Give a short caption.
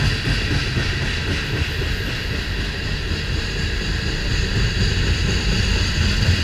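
Covered hopper cars of a BNSF freight train rolling past on the rails: a continuous low rumble of wheels with a steady high hiss above it. The loudness swells and eases gently several times.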